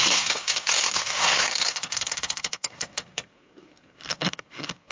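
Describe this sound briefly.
Loose granules rustling and scraping in stretches as they are spread and disturbed by hand, broken up by runs of sharp clicks from Lego Technic plastic parts being handled and fitted.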